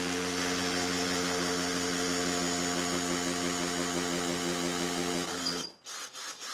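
Mollar MLR-CID20500-U cordless hammer drill with a brushed (carbon-brush) motor, running steadily in hammer mode at low speed while boring an 8 mm bit into a lightweight concrete (hebel) block. The motor cuts off about five seconds in, followed by a few short clatters.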